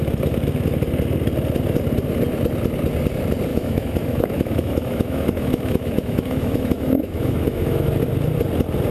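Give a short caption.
Enduro dirt bike engine running under load as it is ridden off-road.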